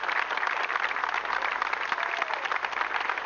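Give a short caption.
Crowd of people clapping their hands: dense, steady applause.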